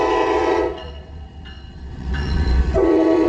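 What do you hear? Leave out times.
Norfolk Southern freight locomotive's multi-chime air horn blowing two long blasts, a short one.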